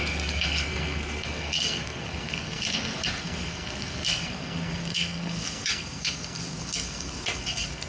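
Long metal ladle and spatula scraping and clanking against a large steel wok as fried rice is stir-fried, with irregular clanks about once a second over a steady sizzle and the low rush of the wok burner.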